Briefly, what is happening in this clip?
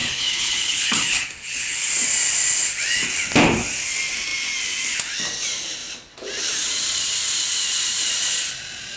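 LEGO Mindstorms NXT robot's geared electric motors whirring in a high, drill-like whine, stopping and starting several times as the robot drives and works its arms.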